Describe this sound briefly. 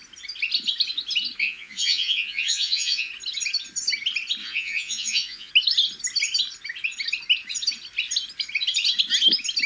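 European goldfinch chatter: a dense, fast, unbroken twittering of quick chirps and trills.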